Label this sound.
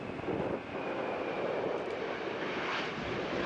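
airliner engine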